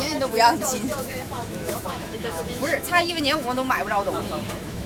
Ottignies-Louvain-la-Neuve, Belgique - In the supermarket
Quietly walking in the supermarket on a saturday afternoon. Japanese or chinese people prepairing sushis ans clients buying bottles.
Ottignies-Louvain-la-Neuve, Belgium, 3 December 2016